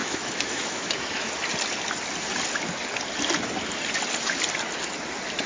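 Steady rush of river water flowing past and lapping against a boat's hull, with a few faint small knocks.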